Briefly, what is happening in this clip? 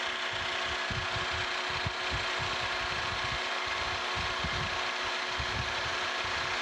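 Vertical milling machine running.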